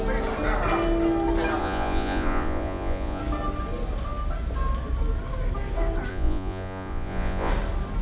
From the station platform, Through the hall, To the direction of the station exit, From the new station to the old station
Central District, Taichung City, Taiwan, 22 March